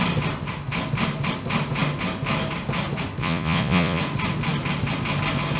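Metal spatulas chopping and scraping rapidly on the frozen steel pan of a fried ice cream machine, several strokes a second, over the steady hum of the machine's refrigeration compressor.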